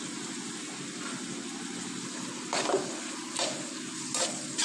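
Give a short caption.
Chicken, tomato and capsicum mixture sizzling in a frying pan.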